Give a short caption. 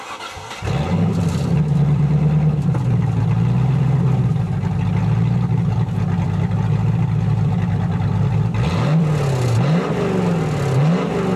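1995 Land Rover Discovery 3.9 V8i engine, heard at the exhaust with its centre silencer removed.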